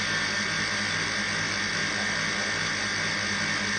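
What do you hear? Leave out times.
Kenwood stand mixer motor running, its balloon whisk beating cream and mascarpone in the steel bowl.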